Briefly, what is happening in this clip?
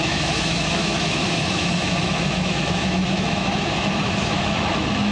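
Osaka Metro series 70 linear-motor subway train running at speed through a tunnel, heard from inside a motor car: steady running noise of the wheels on the rails and the car in the tunnel.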